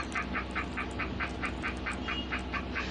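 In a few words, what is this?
man laughing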